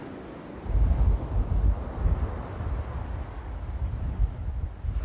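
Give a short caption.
Sea waves breaking and washing up the shore.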